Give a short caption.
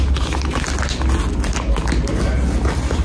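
Gift wrapping paper crinkling and rustling as a small wrapped present is handled, a run of short, irregular crackles.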